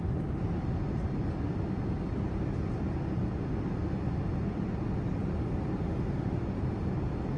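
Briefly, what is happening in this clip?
Steady cabin noise inside a Boeing 787-9 Dreamliner during its climb-out after takeoff: the jet engines and rushing air, heard by a window seat as an even, deep rumble.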